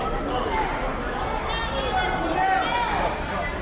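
Spectators' and coaches' voices echoing in a gym hall, with a higher voice calling out twice around the middle.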